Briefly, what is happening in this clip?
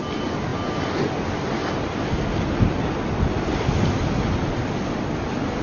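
Tsunami seawater surging and churning, a steady rushing noise, with wind buffeting the microphone.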